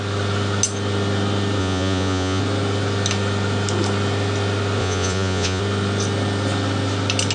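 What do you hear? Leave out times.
Metal lathe running with a steady hum while a taper is turned on a stainless-steel air-rifle cocking lever with the compound slide. A few light metallic clicks and ticks from the tool, swarf and handles come through it.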